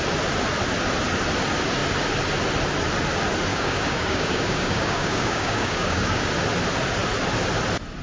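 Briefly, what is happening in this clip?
Water falling and rushing through the cave inside the mountain: a loud, steady rush of water.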